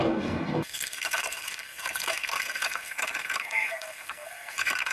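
Sheet-metal furnace blower housing being slid back into the furnace cabinet: a run of light metallic clinks, ticks and scrapes, with a brief faint scraping squeal about three and a half seconds in.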